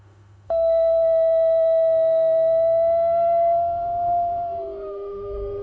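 Wolves howling: a loud, long howl starts abruptly about half a second in, a second, lower howl joins it a little later, and the first one slides down in pitch near the end.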